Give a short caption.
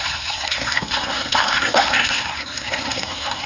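Thin stream of water pouring into a plastic tub of water, trickling and splashing steadily.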